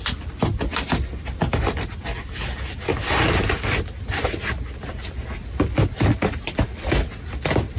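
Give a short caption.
Hands working over a plastic mower seat pan with a plywood insert: scattered small ticks, taps and rubbing as the fingers press along its edges.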